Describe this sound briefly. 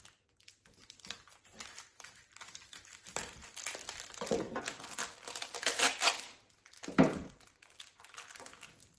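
Clear plastic wrapping being cut with a knife and pulled off by hand.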